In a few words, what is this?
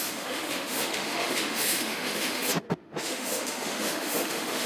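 gas engine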